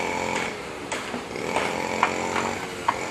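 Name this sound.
engine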